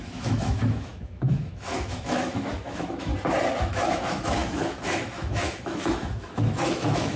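Cardboard being cut by hand: an uneven run of scraping, rasping strokes, with a few dull knocks as the piece is handled on the bench.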